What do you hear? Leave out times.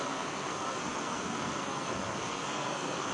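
Heavy rain pouring down steadily on a paved street, a constant loud hiss of falling rain and running water.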